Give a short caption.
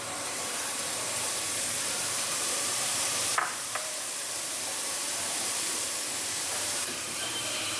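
Sugar-and-water syrup sizzling and bubbling in a steel wok over a gas flame as it boils on its way to caramel.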